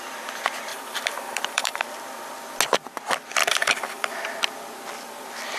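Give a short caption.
Handling noise from a handheld camera.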